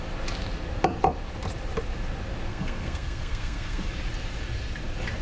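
Chopped tomatoes scraped out of a measuring jug into a stockpot of stock with a mixing spatula, then stirred into the liquid, with a few light knocks of the spatula about half a second in. A steady low hum runs underneath.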